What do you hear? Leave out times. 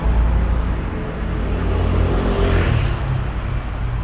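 Cars driving past on a narrow town street, engine rumble and tyre noise swelling and fading as several vehicles pass close by one after another.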